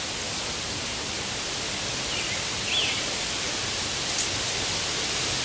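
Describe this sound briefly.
Steady outdoor background hiss that grows slowly louder, with a few faint clicks and two brief high chirps.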